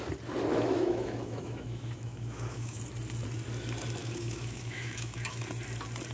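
Hamburger patties sizzling on a propane gas grill: a steady frying hiss, with a low steady hum underneath and a short muffled sound about half a second in.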